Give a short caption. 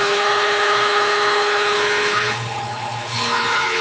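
Table-mounted wood router running with a steady whine while its bit trims the edge of a 3/4-inch MDF panel, cleaning up an opening first cut with a jigsaw. Its pitch dips briefly several times as the bit takes more load.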